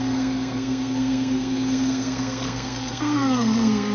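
A steady low hum over the hiss of fish frying in oil. About three seconds in comes a falling 'mmm' of appreciation, hummed with the mouth closed while chewing a bite of fried fish.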